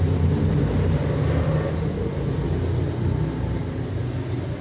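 Low steady rumble with a faint hum, easing off slightly toward the end.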